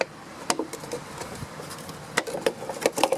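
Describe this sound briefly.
Scissors snipping through a thin plastic 2-litre pop bottle: a long run of sharp snips and crackles of the plastic, with a steady hum underneath.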